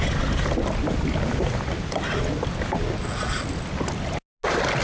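Wind on the microphone and water lapping against a drifting jet ski's hull, with a few faint clicks and knocks. The sound cuts out completely for a moment near the end.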